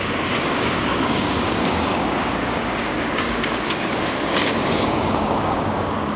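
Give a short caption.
A vehicle passing on the street.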